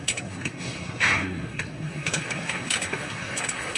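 Scattered sharp metal clicks and clinks of a wrench on the rocker arms and valve adjusting screws of a FAW CA4DF3 diesel cylinder head, as the valves are set, over a steady low mechanical hum.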